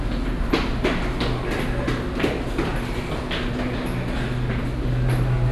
Changhua Station, Taiwan - Walk in the Station
Walk into the Station platform, Station Message Broadcast
1 March 2017, 08:26